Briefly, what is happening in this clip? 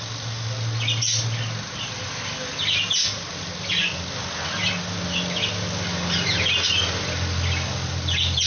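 Pet lutino rosy-faced lovebirds chirping: short, sharp calls scattered through.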